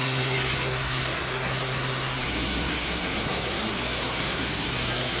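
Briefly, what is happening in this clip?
Pressure washer running steadily, with its water spray hissing against a tow truck's wheels and body as the soap is rinsed off.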